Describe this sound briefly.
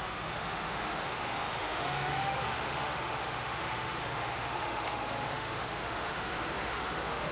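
Claas Axion 960 tractor's six-cylinder diesel running steadily under load as it pulls an eight-furrow plough through dry soil.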